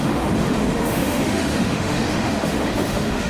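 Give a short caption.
Freight train of boxcars and tank cars rolling past, a steady noise of steel wheels on rail.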